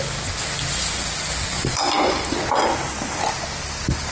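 Pork belly and vegetables sizzling on a tabletop griddle, a steady hiss, with a few sharp light clicks scattered through it.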